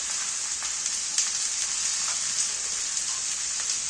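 Chicken-mince and rice-flour batter sizzling faintly on a hot iron tawa: a steady high hiss with a few soft crackles.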